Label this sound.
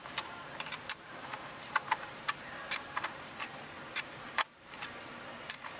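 plastic parts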